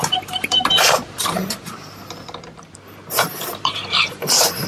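Pug puppy moving about and nosing at a hand through the bars of its pen: faint scattered clicks and rustles, with a faint high whine in the first second.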